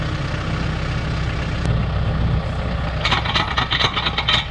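TYM 574 compact tractor's diesel engine idling steadily. About three seconds in comes a quick rattle of metal clinks as a steel hitch pin is pushed through the hay rake's tongue and the tractor's drawbar.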